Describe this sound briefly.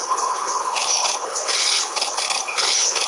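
Forest ambience of bird calls.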